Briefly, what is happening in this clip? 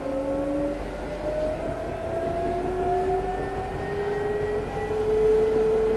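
Cabin sound of an Alstom Citadis 302 tram under way.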